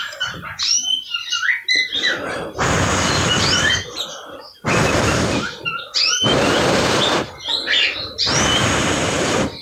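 Canaries chirping with short high calls, broken by four long puffs of breath blown onto a male canary's belly feathers to part them, each about a second long.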